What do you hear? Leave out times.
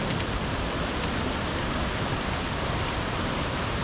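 Waterfall's falling water rushing steadily.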